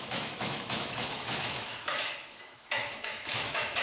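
Boxing gloves smacking against padded focus mitts in quick combinations of punches, with a short pause a little past halfway before the punches resume.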